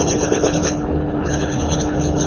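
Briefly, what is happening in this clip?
A toothbrush with toothpaste scrubbing a white sneaker, rapid back-and-forth rubbing strokes that go on steadily, over a steady low hum.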